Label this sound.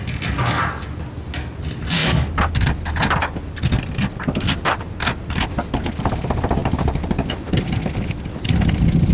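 hand tools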